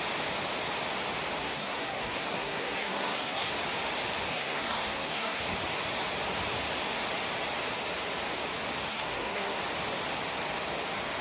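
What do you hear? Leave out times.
Heavy tropical downpour on corrugated metal roofs and a flooded street: a loud, steady hiss of rain.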